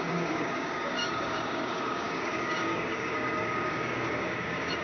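John Deere 5090E tractor's diesel engine running steadily under way, heard from inside the closed cab, with a steady whine over it.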